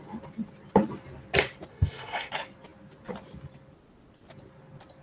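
Scattered, irregular knocks and clicks, about eight over a few seconds, over a faint steady electrical hum.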